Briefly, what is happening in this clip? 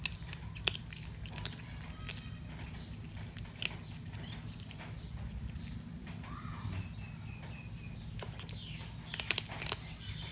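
A kitten chewing and licking a slice of soft bread, with irregular small smacks and clicks of its mouth.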